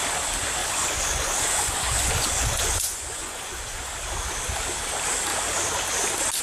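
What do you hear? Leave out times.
Shallow creek water running over rocks, a steady rushing hiss, with a high buzz that wavers up and down above it. A few sharp clicks stand out, about four in all.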